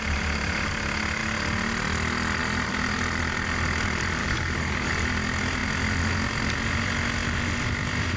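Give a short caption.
Onboard sound of a Briggs and Stratton Animal single-cylinder four-stroke kart engine under race load, its revs climbing along the straights and dropping back into the corners.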